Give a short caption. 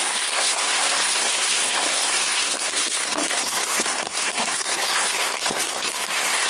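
Heavy rain pattering and splashing on wet tiled paving close to the microphone, a dense steady hiss of many small drops.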